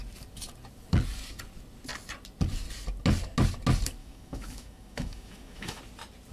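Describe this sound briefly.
A lint roller worked by hand over a cloth mat.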